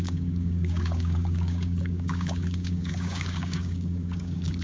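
Hands splashing and squelching in shallow muddy water as they feel for fish, in short scattered splashes, over a steady low hum.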